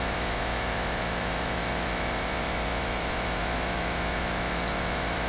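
Steady low electrical mains hum with faint hiss, broken a few times by faint short clicks.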